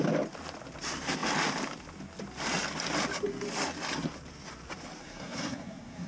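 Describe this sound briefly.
Scuffing and rustling of a person crawling over the dirt and gravel floor of a crawlspace, in a handful of short irregular bursts.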